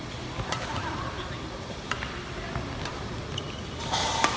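Badminton rally: sharp racket strikes on the shuttlecock, several of them roughly a second apart, with a louder noisy burst near the end.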